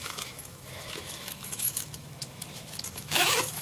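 Metal zipper pulls of a Smiggle multi-zipper pencil case clinking and rattling in small scattered ticks as it is handled, with a brief louder rasp near the end.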